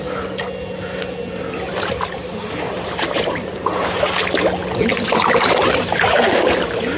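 Electrofishing poles sweeping and splashing through shallow muddy ditch water as the fisher wades forward. The splashing is light at first and becomes busier and louder in the second half. A faint steady hum runs underneath.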